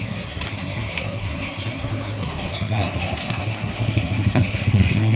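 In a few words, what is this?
vehicle engine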